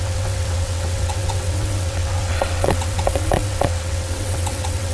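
A few sharp computer mouse clicks close together, about two and a half to three and a half seconds in, over a steady low electrical hum.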